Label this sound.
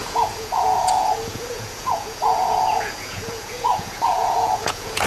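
dove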